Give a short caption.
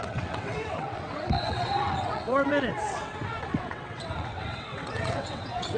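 Basketball bouncing on a hardwood gym floor during play, with spectators and players talking and calling out in a large gym.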